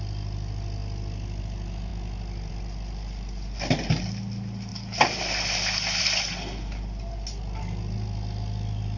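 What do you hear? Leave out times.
JCB 8050 mini excavator's diesel engine running steadily as it works.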